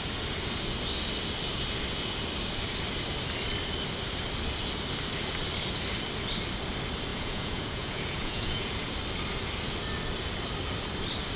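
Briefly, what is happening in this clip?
Forest ambience: a steady high-pitched insect drone.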